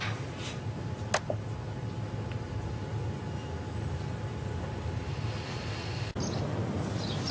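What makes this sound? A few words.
computer mouse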